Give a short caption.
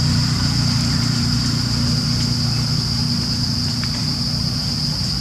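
Steady high-pitched drone of insects in the forest.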